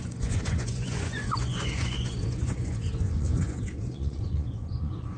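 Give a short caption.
German shepherd puppies play-fighting on gravel: scuffling, with paws crunching and shifting on the loose stones.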